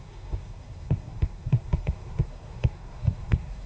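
Stylus tapping and scratching on a tablet screen during handwriting, a run of short irregular taps, about three a second.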